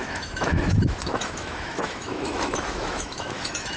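Footsteps on sandy desert ground, with scattered crackles and scrapes from dry brush and a few dull thumps about a second in.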